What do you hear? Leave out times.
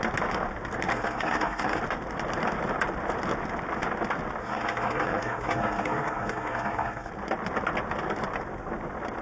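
Hail and heavy rain pelting a parked car, heard from inside through the dashcam.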